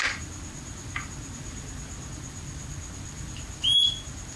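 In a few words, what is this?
power supply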